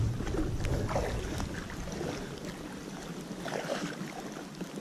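Steady hiss of rain falling on a river, with scattered light taps. Wind buffets the microphone at first and dies away over the first couple of seconds.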